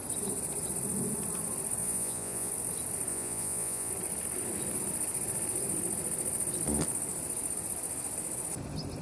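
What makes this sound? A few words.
insects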